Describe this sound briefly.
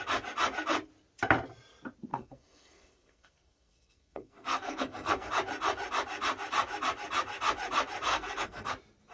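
A flat metal file rasping over the edge of a wooden guitar body, shaping the arm-carve bevel by hand: runs of quick back-and-forth strokes broken by several short pauses.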